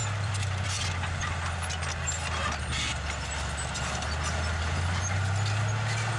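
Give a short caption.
Diesel engine of a small construction machine running throughout.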